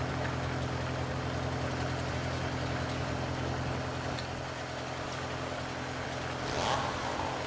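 Engine idling steadily with an even hum. Near the end a brief scraping rise as the walnut log is rolled onto the sawmill deck.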